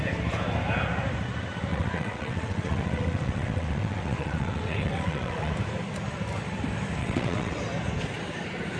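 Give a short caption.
Indistinct voices of people talking, over a steady low rumble.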